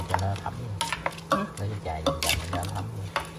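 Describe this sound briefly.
A plastic pestle and spoon working shredded green papaya salad in a stainless steel bowl: irregular clicks, knocks and scrapes against the metal as the salad is bruised and tossed in the bowl in place of a mortar.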